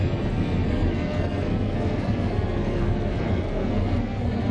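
Case IH 8250 combine running while it harvests wheat, heard from inside the cab: a steady, even drone of the engine and threshing machinery with a constant low hum.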